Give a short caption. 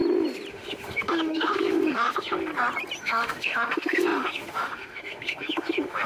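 Poultry calling: a run of short repeated calls, some drawn out.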